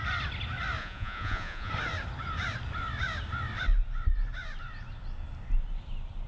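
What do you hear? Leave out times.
Many birds calling continuously, short calls overlapping one another.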